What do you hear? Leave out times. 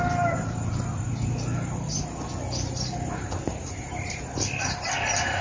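A rooster crowing faintly.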